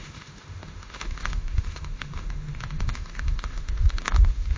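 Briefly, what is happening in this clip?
A light sprinkle of rain: scattered drops ticking irregularly, over a steady low rumble.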